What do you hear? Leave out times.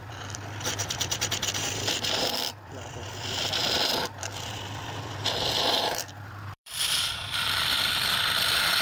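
Wood lathe running while a turning tool cuts the spinning wood.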